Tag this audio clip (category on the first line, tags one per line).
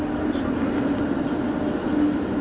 Sound effects > Vehicles
city-center
tram
transport